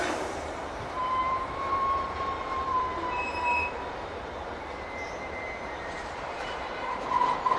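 Car-carrying freight wagons rolling slowly past, their wheels giving long, thin squeals over the steady rumble of the train. A short rush of noise comes at the start, and the squealing grows louder and multi-toned near the end.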